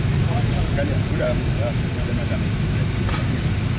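Steady low rumble inside a car's cabin, with faint, muffled voices talking in the background.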